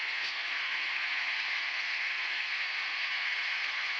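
Floodwater rushing past fast, a loud, steady hiss with no break.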